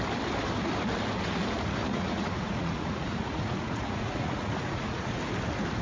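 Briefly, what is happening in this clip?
Shallow forest stream flowing, a steady rush and ripple of running water.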